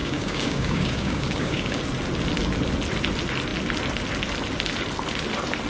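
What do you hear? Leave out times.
Steady rain falling, a dense patter of drops.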